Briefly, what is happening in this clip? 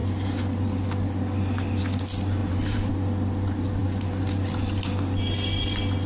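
Cardboard and plastic packaging of a boxed diecast model car being handled: scattered light clicks, scrapes and rustles as the box is turned and its card insert taken out, over a steady low hum.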